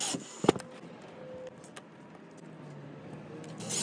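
Cordless drill-driver driving screws through washers into a small wood block, in short bursts at the start and again near the end, with a sharp click just under a second in.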